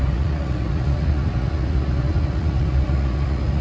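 Steady low rumble of a towboat's diesel engines running, with a faint hum of steady tones above it.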